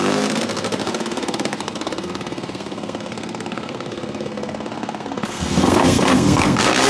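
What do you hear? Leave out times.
Moto3 race bikes' 250cc single-cylinder four-stroke engines idling and being revved, the pitch sweeping up and falling back in several blips, with abrupt changes where clips are cut together.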